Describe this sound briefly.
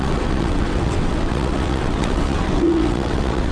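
Steady road and wind noise inside the cabin of a Tesla Model Y at motorway speed, about 120 to 130 km/h, as a low, even rumble with no engine sound.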